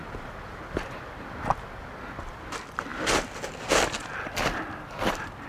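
Footsteps crunching over loose pebbles on a shingle beach. A few faint clicks in the first half give way to steady crunching steps about every two-thirds of a second.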